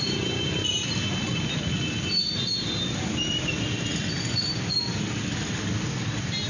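Busy street-market din: a steady rumble of traffic and crowd, with short high squeaks coming and going over it.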